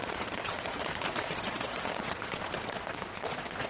Soundscapes > Other
Rain under Roof Plastic Sheet ZoomF3 RodeNTG5 32bitFloat 250423 003 Tr2
Rain drops on a plastic foil. Recorded in the city. Zoom F3 Rode NTG5
plastic, weather